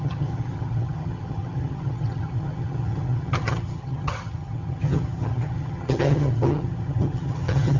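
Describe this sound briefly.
A few knocks and clacks, like a door and buttons being worked.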